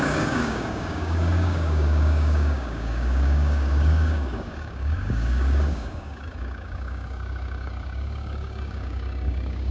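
Land Rover Discovery's engine revved hard in repeated bursts, rising sharply at the start, as the 4x4 tries to drive up a deep snow track. The wheels spin and dig into the snow without the vehicle moving.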